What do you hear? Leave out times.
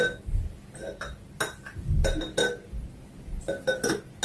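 Scattered light clinks and taps of a drinking glass being handled and turned against a plastic squeeze bottle as syrup is drizzled around its inside, with a couple of soft low thuds.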